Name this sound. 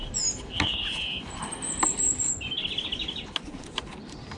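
bird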